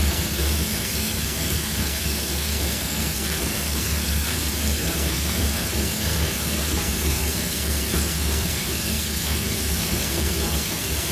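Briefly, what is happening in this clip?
A steady, unchanging hiss, strongest in the high treble, with a low hum underneath.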